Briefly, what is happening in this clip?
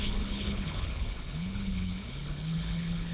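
Jet ski engine running at a steady cruising speed.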